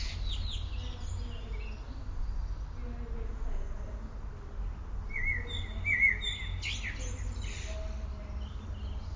ambience near an abandoned factory site, sounds of people inside the building, attending a field recording workshop held by Peter Cusack and me.
(Sony PCM D50, DPA4060)